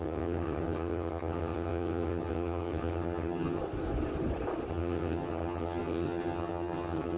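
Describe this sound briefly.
Wind buffeting the microphone of a bicycle-mounted phone as the bike rolls along a paved road, with a steady hum underneath.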